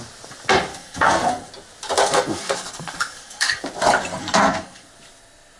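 Toiletry items knocking and clattering on a bathroom sink counter as they are rummaged through: a string of sharp knocks, the loudest about half a second in and again near the end.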